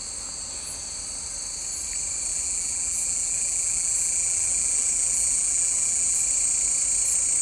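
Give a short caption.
Insects chirring in a steady, high-pitched chorus.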